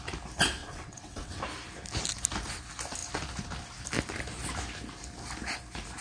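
Young Vizsla puppies moving about on puppy pads: faint, scattered taps and rustles of paws and bodies on the pads.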